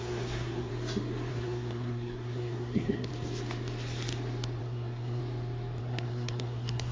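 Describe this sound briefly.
Steady low mechanical hum, like a fan or appliance running in a small room.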